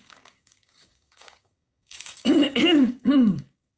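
A woman clearing her throat with three short, forceful coughs about two and a half seconds in, after a few faint handling clicks.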